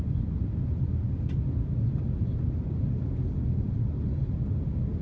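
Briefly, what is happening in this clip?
Steady low rumble of an Airbus airliner's engines and airflow heard inside the passenger cabin in flight, with a few faint clicks.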